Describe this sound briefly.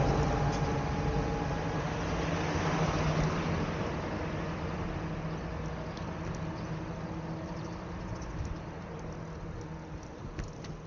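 Road traffic.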